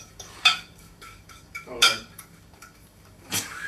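A utensil clinking and scraping against a glass bowl while stirring a runny mix of icing sugar and water, in a few sharp clinks with softer taps between, the loudest about two seconds in.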